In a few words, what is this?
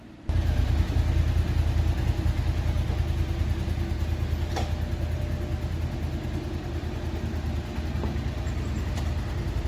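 motorcycle engine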